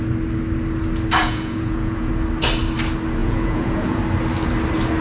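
A few short metallic clicks and scrapes of hand tools and parts being handled, against a steady low hum.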